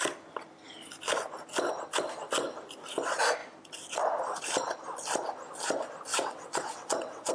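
Chef's knife slicing a yellow bell pepper into strips on a cutting board: a steady run of blade knocks on the board, about two a second.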